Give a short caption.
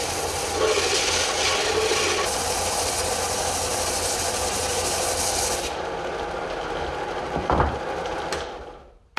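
Harbor Freight stationary belt sander running with a wooden block pressed against the moving abrasive belt, giving a steady rasping sanding noise.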